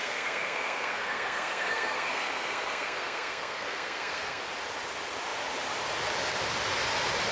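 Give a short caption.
Wide-body twin-jet airliner on low final approach, a steady jet rumble that swells as it nears.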